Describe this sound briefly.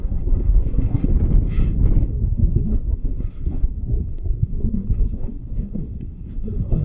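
Wind buffeting an outdoor camera microphone: a loud, steady low rumble with faint voices now and then.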